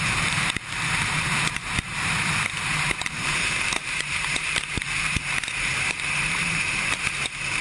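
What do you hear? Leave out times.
Kawasaki Ninja sportbike cruising on a wet road in the rain: steady wind rush and tyre spray over a low, steady engine note, with frequent short crackles of wind and raindrops hitting the camera's microphone.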